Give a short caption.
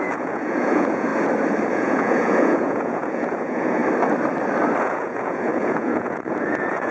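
Bolliger & Mabillard inverted roller coaster train running at speed through its track, heard as a steady rush of wind and rolling wheel noise on a train-mounted microphone.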